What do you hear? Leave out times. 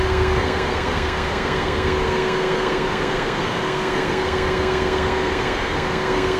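Steady rushing noise with a faint steady hum under it, the sound of a room fan or white-noise machine running.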